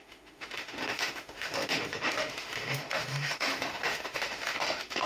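Latex modelling balloons being twisted and locked together by hand: rubbery squeaks and creaks mixed with sharp crinkling snaps, getting busier after about a second.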